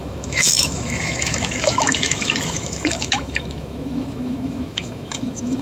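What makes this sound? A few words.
water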